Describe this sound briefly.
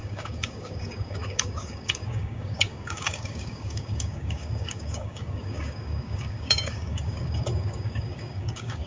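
Eating with chopsticks from a ceramic plate: scattered sharp clicks and taps of the chopsticks on the plate and bowl, with chewing.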